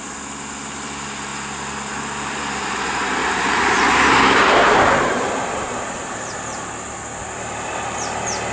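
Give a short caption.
Insects buzzing steadily in a high pitch throughout.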